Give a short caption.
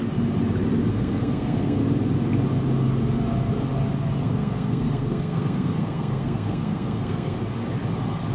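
A steady low motor rumble, with its strongest part a low hum that holds throughout.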